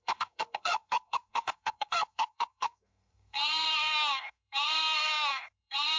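Recorded hen clucking, a quick run of short clucks for about three and a half seconds, followed by three long sheep bleats, played from the small speaker of a children's sound book's button panel.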